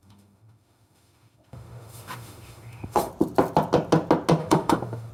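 A hand rapping an upturned perforated metal colander about a dozen times in quick succession, roughly five knocks a second, with a slight metallic ring. The rapping knocks the washed millet out into a cloth. It starts about two and a half seconds in, after near silence, and one last knock comes near the end.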